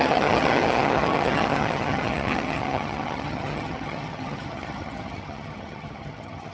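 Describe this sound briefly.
A train on the move.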